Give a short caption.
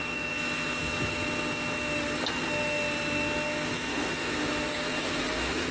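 JCB backhoe loader's diesel engine running steadily as the backhoe arm digs wet clay, with a steady high whine over the engine note.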